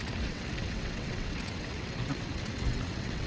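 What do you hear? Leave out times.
Steady outdoor hiss of even noise spread across low and high pitches, like rain or running water.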